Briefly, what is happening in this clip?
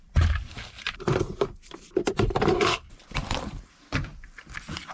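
Irregular rustling and scraping of clothing and small objects being handled, in short bursts with a few sharp knocks and clicks: rummaging in a car door pocket and handling a padded jacket.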